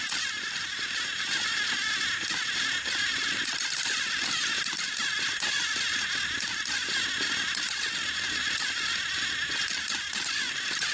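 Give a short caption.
Motorized toy train running: a steady high motor whir with frequent irregular clicks and rattles from the wheels and plastic track.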